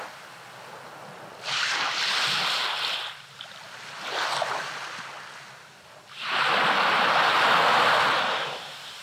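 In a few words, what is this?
ocean waves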